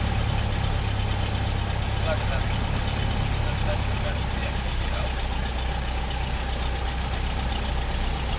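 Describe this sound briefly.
Cessna 172's piston engine and propeller, heard from inside the cabin while the plane taxis on the ground after landing, running at low taxi power.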